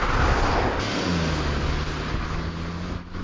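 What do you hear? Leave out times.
Kia Picanto city car driving past.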